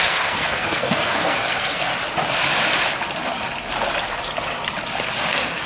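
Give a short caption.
Water splashing and sloshing as a herd of African elephants drinks at the edge of a waterhole.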